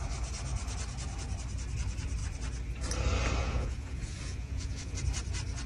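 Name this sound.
paintbrush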